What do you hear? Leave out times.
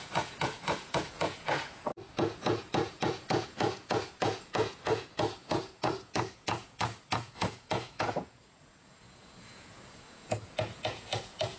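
Repeated strikes on wood.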